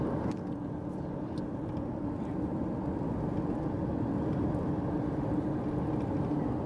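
Car driving along a paved highway, heard from inside the cabin: steady engine and road noise with an even hum.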